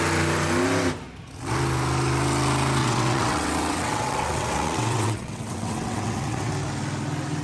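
Monster truck engine running loud and revving as the X-Treme Jim truck drives around the arena. The sound drops out briefly about a second in and changes abruptly about five seconds in.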